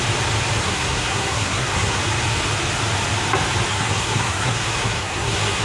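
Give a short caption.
Yakisoba noodles and vegetables sizzling in a wok as they are stir-fried with a spatula, over a steady low fan hum. A couple of light spatula taps against the pan.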